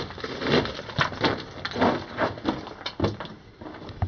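Footsteps crunching and scuffing on a loose rock and gravel floor, an irregular series of steps that thins out near the end.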